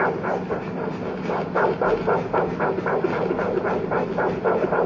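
PuppyDop fetal Doppler's loudspeaker sounding the heartbeat picked up by its probe on a pregnant dog's belly. It is a rapid, even pulse of about three to four beats a second, a fetal puppy's heart, over a steady low hum.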